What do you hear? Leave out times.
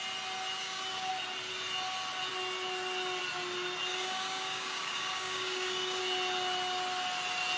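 Makita plunge router with an 8 mm straight cutting bit running under load, cutting a 10 mm deep rebate along a wooden snooker cushion capping.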